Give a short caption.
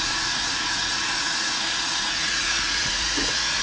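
Handheld heat gun running steadily, its blown air making a constant hiss as it warms vinyl wrap film.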